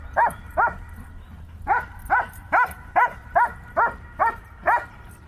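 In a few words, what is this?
dog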